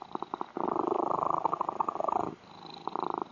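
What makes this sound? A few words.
cat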